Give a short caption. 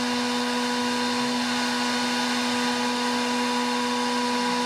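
CNC router spindle running at speed while it mills into a wooden board.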